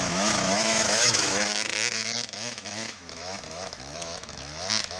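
Enduro dirt bike engines revving up and down in quick bursts as a rider works the throttle up a steep, rough hill climb.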